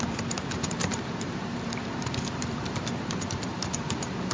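Typing on a computer keyboard: a quick run of quiet key clicks as a password is entered, with one slightly louder keystroke near the end.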